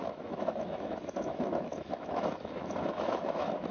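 Claas Jaguar self-propelled forage harvester running steadily under load, picking up and chopping a grass swath and blowing it into a wagon, with a tractor running alongside; the sound is a dense, even mechanical noise.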